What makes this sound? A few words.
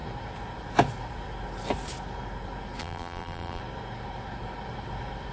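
power window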